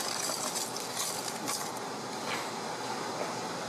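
Rustling, scraping handling noise from something rubbing against the camera and its microphone, with irregular clicks and knocks.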